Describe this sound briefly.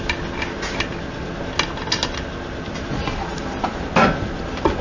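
Steel transmission gears and shafts clinking against a 2005 Suzuki RM-Z250's aluminium crankcase as they are handled and fitted. A few light clicks.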